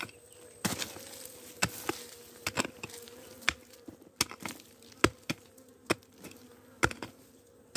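A hand digging tool striking and scraping into dry, stony soil in irregular sharp strikes, one or two a second. Honeybees buzzing steadily and faintly close by.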